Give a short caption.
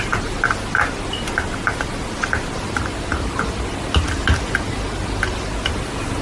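Metal tweezers tapping and clicking against resin charms on a clear plastic phone case.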